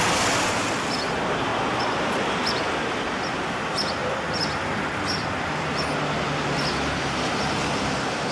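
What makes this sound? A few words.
tram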